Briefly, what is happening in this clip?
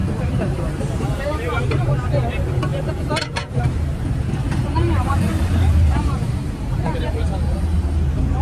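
Busy roadside food-stall din: a steady low engine rumble under background voices.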